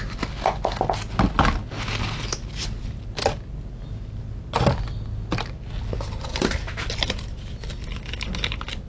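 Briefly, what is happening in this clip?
Irregular rustling, crinkling and light clicks of gloved hands handling paint containers and their lids.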